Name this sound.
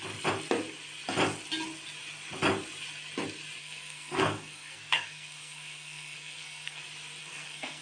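frying food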